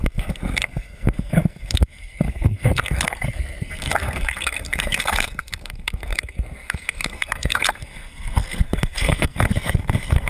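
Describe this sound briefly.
Water splashing and sloshing as a dog wades and runs through shallow water, heard from a camera strapped to the dog. Irregular knocks and rubbing of the jostled camera mount against the wet fur run throughout.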